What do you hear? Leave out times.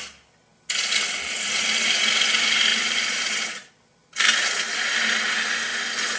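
A gouge shearing the outside of a spinning yew-and-mahogany bowl blank on a wood lathe: a hissing, scraping cut in several passes, each stopping abruptly for a moment.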